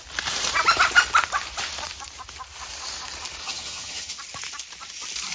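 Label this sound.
chicken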